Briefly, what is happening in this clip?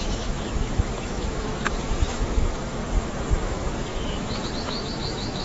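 Honeybees humming faintly around an open hive's exposed frames.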